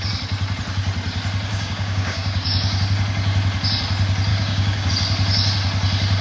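2018 Arctic Cat Alterra 500 ATV's single-cylinder four-stroke engine idling steadily in neutral, with an even, fast-pulsing exhaust beat.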